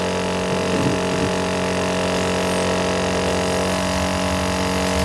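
Steady machine hum, unchanging in pitch.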